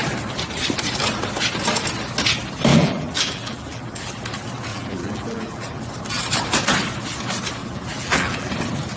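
Metal clicks and clanks from a Stryker ambulance stretcher's frame and legs as it is loaded into an ambulance, with one sharp knock about three seconds in.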